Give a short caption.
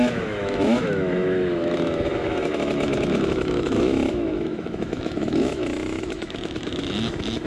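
Kawasaki dirt bike's engine running at speed under the rider, its revs climbing and dropping again and again as it accelerates and eases off.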